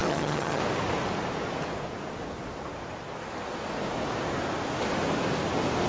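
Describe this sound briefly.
Ocean surf.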